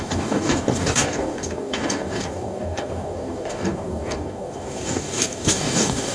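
Scattered light knocks and clinks of a thin sheet-metal tent stove and its stovepipe being handled and fitted together, a few taps about a second in and a quicker cluster near the end.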